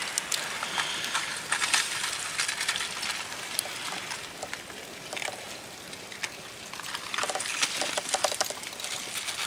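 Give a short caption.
Blocky lava flow advancing: a continuous irregular crackle and clatter of glowing lava blocks tumbling and grinding against each other, with many sharp clinks.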